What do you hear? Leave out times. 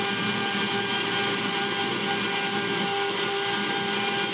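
CNC wood router spindle running at a steady, high whine while a tapered carving bit cuts a relief into a wooden panel, with cutting noise beneath the whine.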